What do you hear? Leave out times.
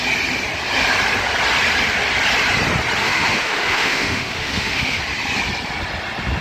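Passenger train hauled by an EU07A electric locomotive running through the station.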